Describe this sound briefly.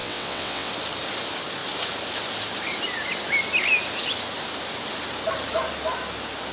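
Countryside ambience.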